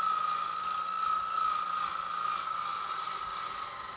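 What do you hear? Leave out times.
Electric drill motor spinning a fine wire carding wheel, with a Spanish Mauser rifle barrel held against it: a steady high whine over a hiss. The wheel is carding off the loose oxide after the steaming step of rust bluing.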